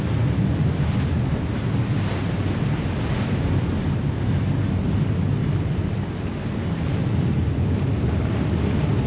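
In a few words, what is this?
ferry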